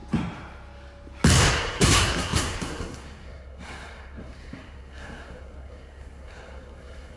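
A loaded barbell with rubber bumper plates, 35 kg, dropped onto a rubber gym floor about a second in: one heavy thud, then a second hit and a few smaller bounces dying away.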